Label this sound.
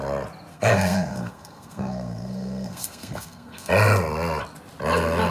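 dog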